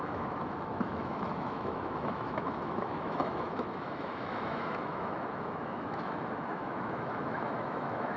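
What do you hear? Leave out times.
Busy railway station platform under a big train shed: a steady wash of echoing background noise from people and trains, with a few scattered clicks and knocks.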